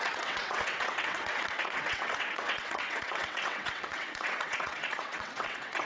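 Audience applauding: dense, steady clapping that carries on throughout.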